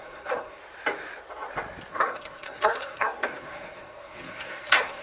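Irregular light metallic clicks and taps from a hand working the small fuel tap fitting on the DT-75 tractor's engine, with no engine running.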